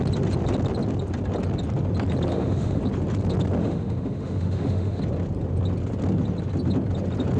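Triumph Stag prototype driving over Belgian pavé cobbles on a rough-road durability test: a continuous, irregular drumming and knocking of tyres and suspension on the stones, over a steady engine hum.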